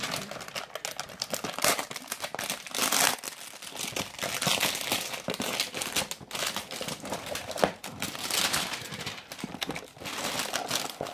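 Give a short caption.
Cardboard gift box and its clear plastic window and insert being handled and pulled open: irregular crinkling and rustling of packaging, with sharp crackles and scrapes throughout.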